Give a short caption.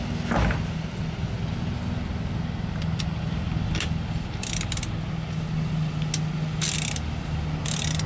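A torque wrench ratcheting in short bursts as spark plugs are tightened.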